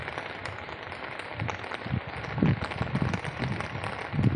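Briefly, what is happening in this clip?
Rain falling onto floodwater, a dense crackling patter of drops.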